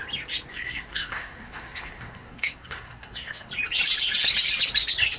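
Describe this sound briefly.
Budgerigars chirping and squawking in repeated short, high-pitched bursts.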